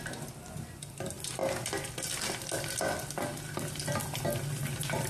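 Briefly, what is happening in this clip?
Hot oil sizzling as dried prawn crackers deep-fry and puff up in a pot, with many small clicks of chopsticks against the crackers and the pot.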